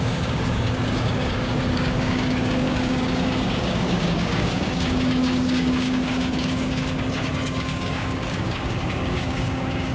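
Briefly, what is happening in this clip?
John Deere 9400 combine running under load while harvesting corn: its diesel engine and threshing machinery make a steady drone.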